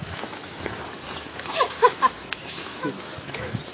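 Footsteps on a stony dirt path: scattered, uneven steps, with faint voices in the distance.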